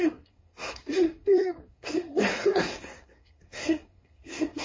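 A man sobbing: a string of short, broken cries that fall in pitch, with noisy breaths between them.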